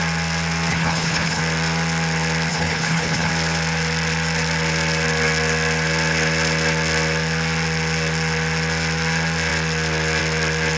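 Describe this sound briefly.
1997 Sea-Doo SPX personal watercraft's two-stroke twin engine running hard at speed while towing a tube, with the rush of its jet wake and spray.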